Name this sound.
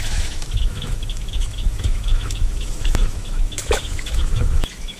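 water splash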